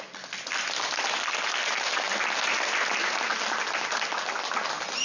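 Audience applauding: the clapping starts at once, swells to full within about a second and holds steady.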